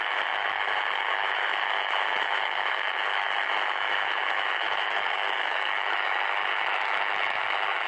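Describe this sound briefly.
Portable multiband radio's speaker giving out a steady rasping noise of interference instead of a station, which the uploader takes for jamming from a 5G base station.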